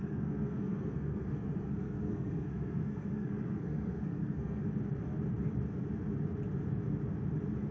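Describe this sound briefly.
Steady low rumble in the cabin of a Boeing 787 Dreamliner taxiing, its engines running at low power.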